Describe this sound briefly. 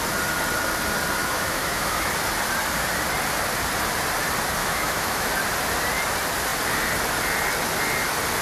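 Rain falling steadily outside, heard as a dense, even hiss with no change in level.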